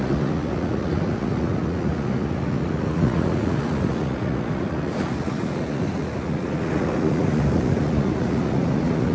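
Surf breaking on a sandy beach, a steady wash of waves cutting in abruptly just after the start, with wind buffeting the microphone.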